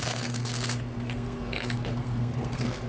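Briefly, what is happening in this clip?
Close-miked eating sounds: crunchy bites and chewing of a fried choco banana pie's crisp crust, coming in bursts.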